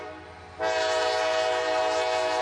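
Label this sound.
train horn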